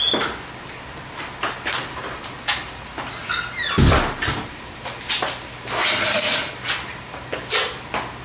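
Front door being shut by hand, closing with a solid thud about three and a half seconds in, after short high squeaks. A loud rustling burst follows a couple of seconds later, among scattered clicks and knocks.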